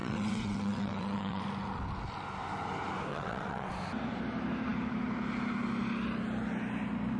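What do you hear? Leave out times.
Ram dually pickup's Cummins turbo-diesel running loud as the truck drives past.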